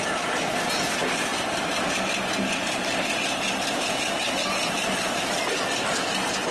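Bangladesh Railway intercity passenger coaches rolling slowly out of a station: a steady running rumble from wheels and rails, with a fast, even beat of clatter.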